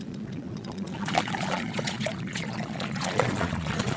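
Hooked smallmouth bass splashing at the surface beside the boat as it is grabbed by hand, with irregular splashes from about a second in. A steady low hum runs underneath and stops near the end.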